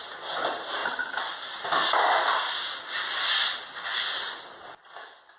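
Hands rubbing and pressing a sheet of brown paper flat onto a plywood board: the paper rustles and swishes in strokes, with a sharper knock about two seconds in. The sound stops abruptly near the end.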